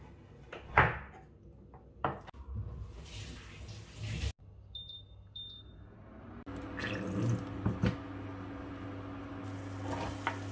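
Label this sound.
knife chopping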